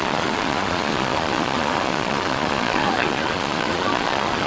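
Steady rush of a waterfall and river, an even wash of water noise.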